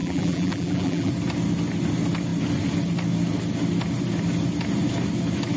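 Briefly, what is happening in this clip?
Diesel locomotive running steadily at speed, heard from its cab: a deep, even engine drone over the noise of the train on the track.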